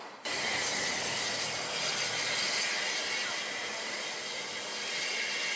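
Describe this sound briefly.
Narrow-gauge steam tank locomotive No. 30190 (Lyd) hissing steam at a standstill.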